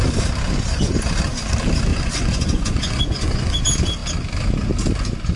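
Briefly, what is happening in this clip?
Mahindra 575 DI tractor's four-cylinder diesel engine running steadily as a low rumble while it pulls a trolley loaded with soil.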